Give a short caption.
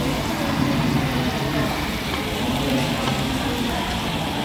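Sliced pork frying and sizzling steadily in a small cast-iron pan on a tabletop brazier stand, with a few light clicks.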